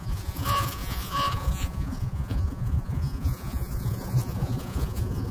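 Two short animal calls, about two thirds of a second apart, over a steady low outdoor rumble.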